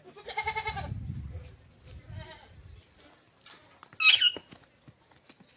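Alexandrine parakeet calling: a wavering, bleat-like call about half a second in, a fainter one around two seconds, then a loud, high, harsh screech just after four seconds.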